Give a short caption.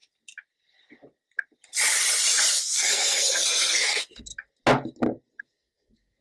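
Aerosol hairspray can sprayed onto hair in four hissing bursts.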